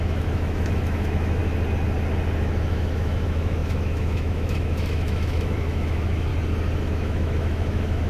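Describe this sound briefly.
Steady low drone of a John Deere 9620R tractor engine, heard from inside the cab, running under load while it drives the grain cart's unloading auger that is emptying barley into a semi trailer.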